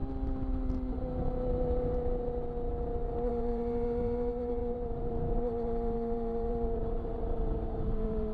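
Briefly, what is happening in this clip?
Kawasaki Ninja ZX25R's inline-four engine through an aftermarket Akrapovic exhaust, running high in the revs while riding.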